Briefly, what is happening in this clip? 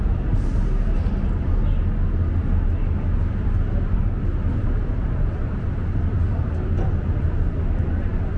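Downtown street ambience: a steady low rumble of road traffic, with indistinct voices of people nearby.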